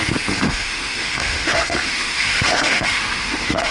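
Swimming-pool water splashing: a steady wash of water with several short, sharp splashes.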